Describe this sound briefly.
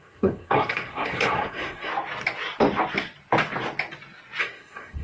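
Kitchen knife slicing raw liver on a plastic cutting board, with sharp taps of the blade against the board. The cutting comes in several spells separated by short pauses.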